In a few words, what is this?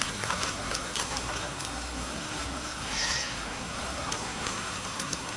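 kayak paddle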